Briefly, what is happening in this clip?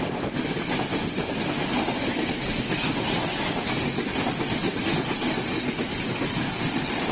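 Container freight train rolling past close by, its flat wagons loud and steady on the rails.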